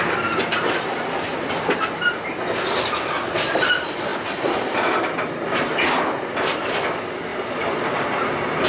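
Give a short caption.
Intermodal freight train of pocket wagons carrying semi-trailers rolling past: a steady rumble of wheels on rail, with irregular clatter and clicks as the wagons pass.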